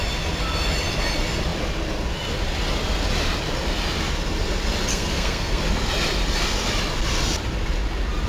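Freight train of flatcars and covered hoppers rolling past: a steady rumble and rattle of steel wheels on the rails, with faint high-pitched wheel squeals now and then.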